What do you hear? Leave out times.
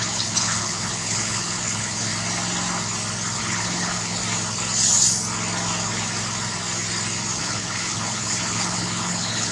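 A steady low motor hum.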